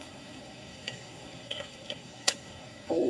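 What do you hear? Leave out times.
Melted butter sizzling faintly in a cast iron pot as flour is added for a roux.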